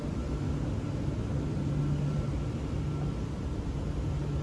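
Steady hum and hiss inside a standing Shenzhen Metro Line 20 driverless train car, its air conditioning and onboard equipment running, with a low hum and a faint high tone that comes and goes.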